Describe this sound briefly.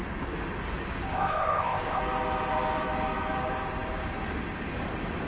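Diesel freight locomotive air horn sounding two long blasts, one short and one long: the standard signal for a grade crossing ahead. Under it runs the steady rumble and clickety-clack of a long string of covered hopper cars rolling past.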